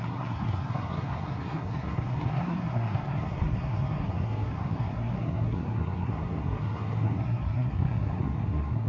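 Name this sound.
motorcycle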